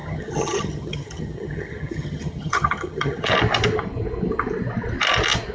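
Scattered sharp clicks and light clatter, bunched into quick clusters in the second half, from a motherboard being handled and worked with a soldering iron while its capacitors are desoldered. A low steady hum runs underneath.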